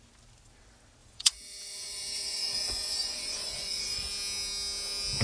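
A click, then an electric fan motor spins up over about a second and runs on with a steady buzzing whine.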